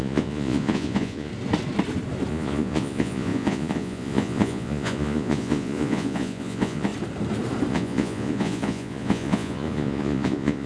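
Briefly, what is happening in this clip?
New York City Subway train passing close by on elevated track.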